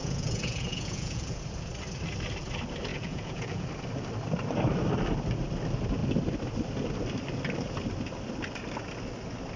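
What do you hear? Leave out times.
Automatic car wash heard from inside the car: water jets hissing steadily against the windshield and body.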